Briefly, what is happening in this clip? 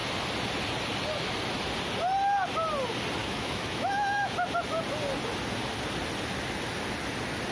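Rushing mountain stream pouring over boulders in a whitewater cascade, a steady roar of water.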